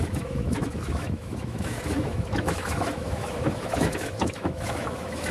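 Wind buffeting the microphone over open water as a wooden four-oar rowing cutter is rowed along, with repeated knocks and clicks of the oars working in their rowlocks.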